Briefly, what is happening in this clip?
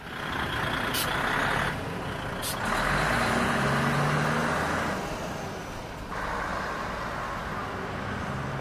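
Road traffic sound: vehicles passing with a low engine hum and a hiss that swells and fades several times.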